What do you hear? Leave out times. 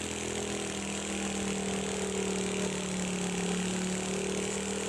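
Small modified garden tractor's engine running hard at high revs while pulling a weight sled, holding a steady pitch.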